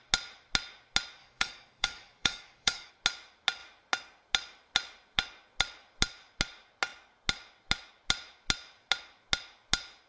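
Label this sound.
hammer and anvil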